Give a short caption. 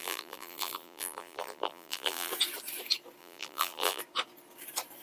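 A person biting and chewing crispy bone-in fried chicken: a close, irregular run of crisp crunches from the battered coating.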